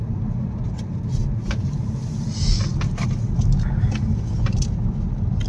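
Car cabin noise while driving: a steady low rumble of engine and tyres heard from inside the car, with a few faint clicks.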